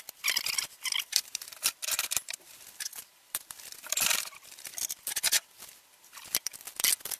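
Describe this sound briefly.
A steel three-jaw lathe chuck being fitted by hand onto a lathe's spindle back plate: an irregular run of metal clicks, clinks and short scrapes as it is pushed onto its studs and seated.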